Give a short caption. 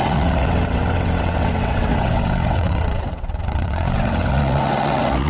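Diesel tractor engine revving up and down over and over.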